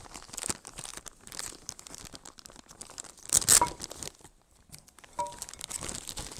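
Clear plastic bag crinkling and rustling as it is handled, loudest about three seconds in, with a few faint short pings.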